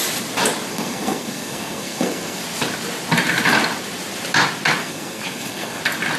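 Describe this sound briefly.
Suspension training straps and their hardware clicking, creaking and rubbing under a person's weight during dips.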